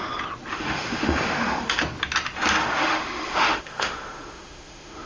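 Light clicks and faint scraping of metal parts being handled as the aluminum fence is set on an Incra Miter 1000 miter gauge and an Allen key is fitted into one of its screws. The clicks stop about three and a half seconds in.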